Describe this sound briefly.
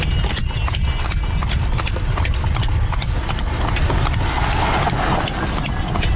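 Horse's hooves clip-clopping in a steady, even rhythm as it pulls a carriage, over a continuous low rumble.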